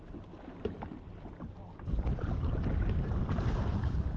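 Wind buffeting the microphone over water sloshing against a boat hull, turning much louder and rougher about two seconds in.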